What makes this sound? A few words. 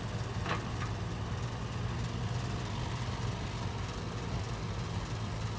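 excavator engine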